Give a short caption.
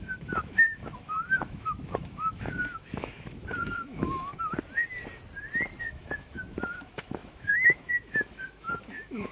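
A man whistling a wandering tune as he walks: a single clear note line rising and falling.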